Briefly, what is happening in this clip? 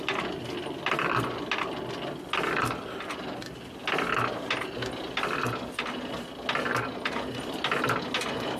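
1945 National DSH single-cylinder diesel marine engine running, with a regular sharp metallic clacking in time with its beat. This is the strange noise the owner says is loudest off throttle, and which he traces to the camshaft or fuel cam rather than to play in the crank, connecting rod or piston pin.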